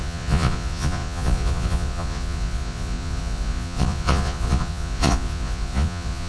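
Typing on a computer keyboard: irregular key clicks, with two sharper clicks about four and five seconds in, over a low steady hum.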